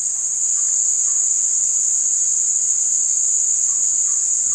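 Steady, loud, high-pitched drone of a chorus of insects in the riverside trees, unbroken throughout. A few faint short chirps come about half a second in and again near the end.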